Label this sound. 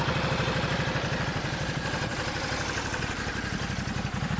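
motorcycle engine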